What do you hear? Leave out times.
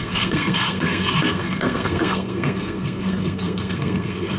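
A knife cutting through a cheeseburger and its bun and scraping and clicking against a plate, with scattered sharp knocks.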